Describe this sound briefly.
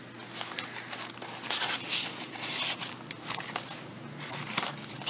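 Paper rustling and crinkling as the pages and tucked paper tags of a handmade junk journal are lifted and turned by hand, in faint, irregular bursts.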